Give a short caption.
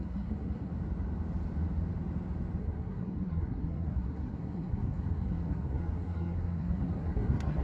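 Car engine hum and road noise heard from inside the cabin while driving. The engine note rises as the car pulls away.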